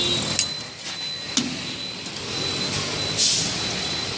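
Background noise of a roadside food stall with traffic, a faint steady high whine, a few sharp clinks of steel utensils, and a short hiss about three and a half seconds in.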